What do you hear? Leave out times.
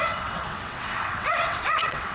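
A dog barking repeatedly in short barks, each rising and falling in pitch.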